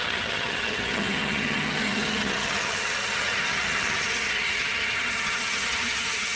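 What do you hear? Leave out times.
Cessna Citation XLS+ business jet's twin Pratt & Whitney Canada PW545C turbofans running as the jet passes close by on the ground: a steady, loud, high jet whine over a rushing roar.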